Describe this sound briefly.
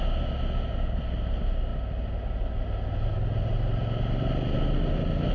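2017 Honda Africa Twin's parallel-twin engine running on the move.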